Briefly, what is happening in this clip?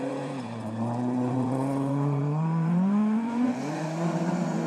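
Historic rally car engine revving hard on a gravel forest stage. Its pitch climbs and drops again and again as it changes gear and lifts off.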